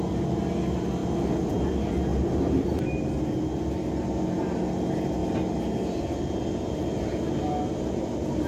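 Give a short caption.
Steady running noise of a metro train heard from inside the carriage: a constant low rumble with a low steady hum.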